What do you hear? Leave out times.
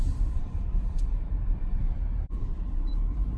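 Low, steady rumble of a Porsche Cayenne heard from inside the cabin as it crawls over an off-road gravel track.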